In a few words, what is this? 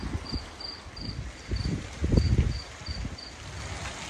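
cricket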